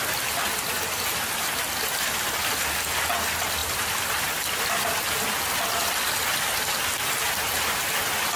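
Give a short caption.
Steady soft rain with many close drips and trickling water.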